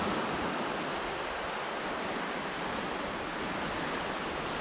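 Small surf breaking and washing up a sandy beach, a steady wash of waves.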